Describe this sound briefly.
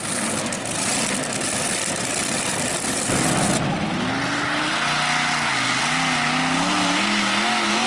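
Multi-engine modified pulling tractors running at full throttle while dragging a weight-transfer sled, loud throughout.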